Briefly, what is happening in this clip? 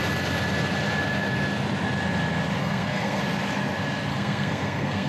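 Tractor engine running steadily as the tractor and its grain trailer drive past, with a thin high whine over the engine note; the sound eases off slowly as it moves away.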